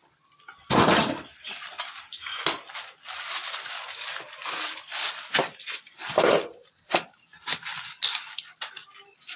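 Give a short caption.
Cassava roots being peeled by hand with a knife: scraping and tearing of the peel, and the plastic bag of peelings crackling.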